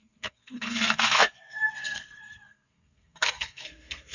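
Hands scraping and scooping loose dirt into a plastic toy dump truck: soft gritty rustling in short spells, with a sharp click near the start. Partway through, a thin high call is held for about a second.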